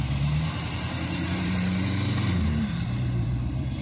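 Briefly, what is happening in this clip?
Deleted, straight-piped L5P Duramax 6.6-litre V8 turbodiesel accelerating hard.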